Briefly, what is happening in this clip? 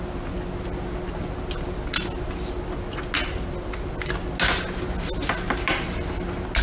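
Close-miked eating sounds: chewing and mouth smacks with scattered soft clicks, a few at a time, over a faint steady hum.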